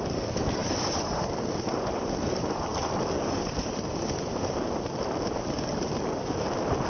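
Steady wind rushing over the microphone while riding a motorcycle, with a dull rumble of road and riding noise underneath.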